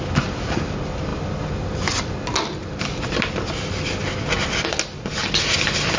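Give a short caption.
A paper sheet of planner stickers being handled: rustling and crinkling in short bursts, with a few sharp taps and clicks.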